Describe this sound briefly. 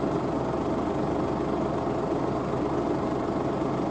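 Belarus MTZ-82 tractor's four-cylinder diesel engine running steadily under load while pulling a three-furrow mounted plough through the soil.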